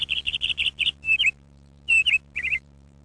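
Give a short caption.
Small birds chirping in fast runs of high, repeated chirps. The chirping stops and starts abruptly several times, with short silent gaps.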